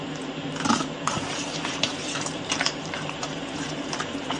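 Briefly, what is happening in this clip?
Steel spoon stirring a thick, wet, crumbly mixture of paneer and milk-soaked semolina in a stainless steel bowl: soft squishing with irregular clinks and scrapes of metal on metal, a few of them sharp. A steady low hum runs underneath.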